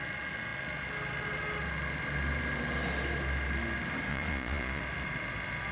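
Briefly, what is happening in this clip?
Electric motor and hydraulic pump of a hydraulic power unit running steadily under pressure, a constant whine over a low hum.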